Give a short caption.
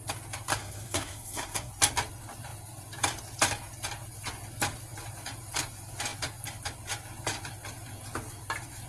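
A cooking utensil knocking and scraping against a pot as food is stirred: a string of irregular sharp clicks and knocks over a steady low hum.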